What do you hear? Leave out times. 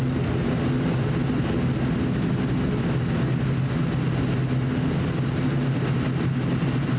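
Steady drone of an ATR 42-600's Pratt & Whitney PW127-series turboprop engine and propeller at taxi power, heard inside the cabin: a constant low hum with a few steady overtones above it.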